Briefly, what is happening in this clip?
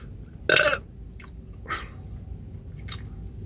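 Mouth sounds of a man tasting a sip of energy drink: lip smacks and tongue clicks.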